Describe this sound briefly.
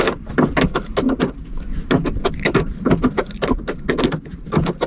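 Quick, irregular metallic clicks and knocks from hand work with a tailstock die holder and spanner on a metal lathe, sped up fourfold, over a low steady hum.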